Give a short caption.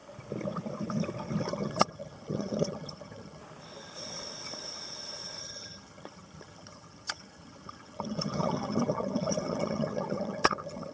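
A scuba diver breathing underwater through a regulator, four breaths in all: each one a hiss as the diver inhales.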